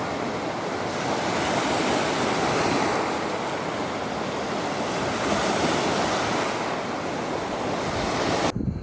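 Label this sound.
river rapids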